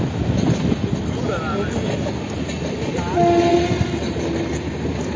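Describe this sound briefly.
Steady rumbling noise throughout.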